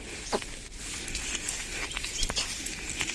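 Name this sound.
goat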